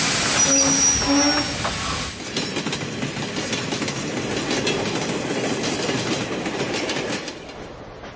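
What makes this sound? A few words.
steam locomotive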